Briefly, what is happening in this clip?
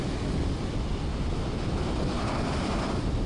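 Small surf breaking and washing up a sandy beach.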